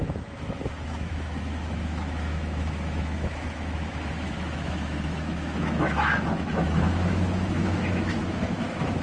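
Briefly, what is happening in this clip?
John Deere CT332 rubber-tracked skid steer's diesel engine running steadily under load as the machine drives and turns.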